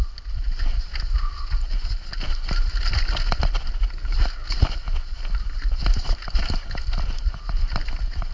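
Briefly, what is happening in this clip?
Downhill mountain bike descending a rough, rocky trail at speed: a steady low rumble with constant irregular clattering and knocks from the tyres, suspension and frame hitting rocks and roots.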